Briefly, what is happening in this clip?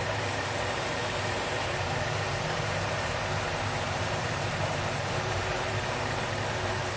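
Steady mechanical drone with a low hum and a rushing hiss.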